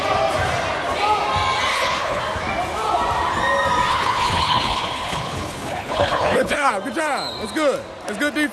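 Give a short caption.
Spectators in a gym talking and calling out indistinctly, with a basketball bouncing on the hardwood court.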